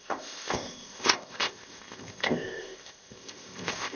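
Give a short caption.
Adjustable wrench on the gearbox mounting bolts of a rotary mower's steel deck, tightening bolts that had worked loose: scattered metal clicks and clanks.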